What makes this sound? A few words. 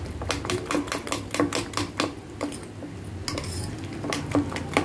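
spoon in bowl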